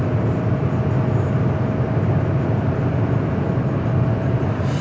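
Steady low rumble of a car driving, heard from inside the cabin: engine and tyre noise at an even level, with a faint steady high whine. A brief high-pitched chirp comes near the end.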